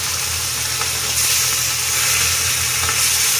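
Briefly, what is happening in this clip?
Hilsa fish steaks sizzling steadily as they shallow-fry in hot oil in a frying pan, with a spatula turning the pieces over.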